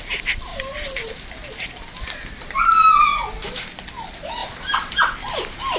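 Husky puppy whining faintly: a wavering whine about half a second in, a longer, higher whine about two and a half seconds in, then a quick run of short whines that each fall in pitch near the end.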